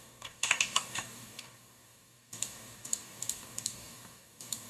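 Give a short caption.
Computer keyboard keys and mouse clicks in three short flurries.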